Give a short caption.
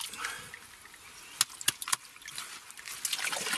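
Muddy water sloshing and trickling as a dug-up German mess-tin lid is rinsed by hand in a puddle, with many scattered sharp clicks.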